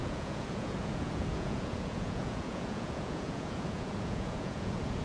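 Steady rushing of fast glacial meltwater from a waterfall or river, an even roar with no single events in it.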